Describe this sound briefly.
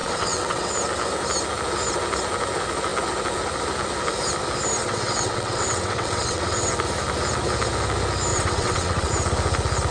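The electric motor and gearbox of a radio-controlled Hino 500 model truck run steadily as it tows a loaded trailer, a whirring with gear chatter.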